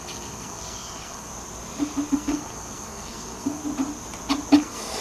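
A piston being pressed by hand down through a tapered ring compressor into an engine cylinder, giving short, light knocks in quick little runs, the loudest near the end.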